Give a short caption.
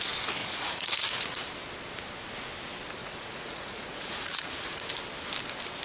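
A dog and a cat play-fighting on a bed: bursts of scuffling on the bedding and jingling from the dog's collar, with a few short animal noises, separated by quiet gaps.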